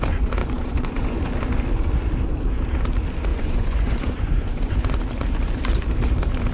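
Santa Cruz Bronson mountain bike rolling down a rocky dirt trail: heavy wind rumble on the microphone over tyres crunching on dirt and loose stones, with the bike rattling and clicking and a sharper knock about five and a half seconds in.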